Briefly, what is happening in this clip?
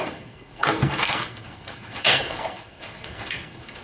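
Eggs being cracked into a plastic measuring jug: a series of sharp cracks and taps of eggshells.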